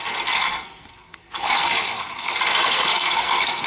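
Steel binder chain rattling and clinking as it is handled and pulled off a loaded log truck. A lighter rattle in the first second turns louder and denser from about one and a half seconds in.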